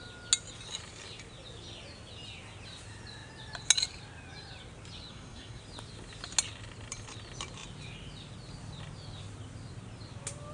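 A metal spoon clicking a few sharp times against a metal steaming pan as egg yolks are set onto the mixture, over a steady low hum and faint high chirps.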